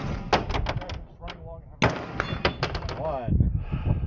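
Two quick strings of gunshots, each shot about a sixth of a second after the last. The second string starts about two seconds in.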